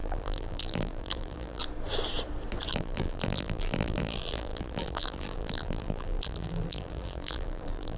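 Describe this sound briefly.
Close-up eating sounds: food being chewed and crunched in the mouth with many short wet clicks, and fingers mixing rice against a steel plate.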